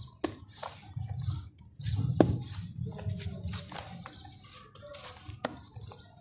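Hands crumbling dry sand-cement lumps, with gritty crunching and grit pattering down into a tub of shallow water. A few sharp clicks of pieces knocking come through, the loudest about two and a half seconds in.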